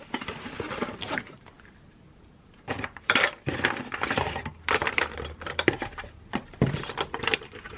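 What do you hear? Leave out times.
Kitchen tap water running into the sink and a plastic basin while dishes are rinsed.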